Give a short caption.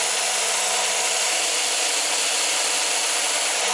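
WARRIOR W0506 belt-and-disc sander running steadily while a wooden bar is pressed against its spinning sanding disc, abrasive rasping on the wood's end grain at a 45° angle.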